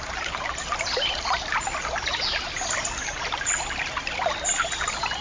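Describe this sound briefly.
Steady trickling, running water, with short high chirps scattered over it throughout.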